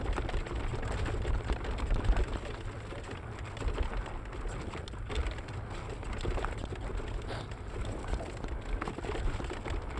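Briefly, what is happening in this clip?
Mountain bike descending a steep dirt trail at speed: wind buffeting the action camera's microphone with a constant low rumble, over tyre noise on dirt and scattered rattles and knocks from the bike going over bumps.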